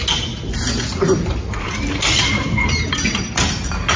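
Clanks and clinks of barbell weight plates being loaded and unloaded: a string of sharp metal knocks, the loudest about two seconds in.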